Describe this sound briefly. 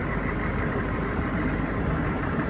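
M1167 Humvee's 6.5-litre turbo-diesel V8 idling steadily.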